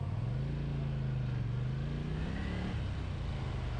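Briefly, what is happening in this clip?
Honda VT250F Integra's V-twin engine running under way, over a steady rush of wind.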